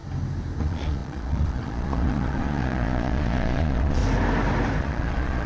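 A low rumbling noise, like a passing vehicle, that builds over a few seconds and eases off near the end.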